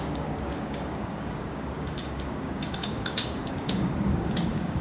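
Scattered metal clicks and clinks from a hand-operated crimping tool for gas-pipe press fittings being put together, with a single sharp click about three and a half seconds in the loudest.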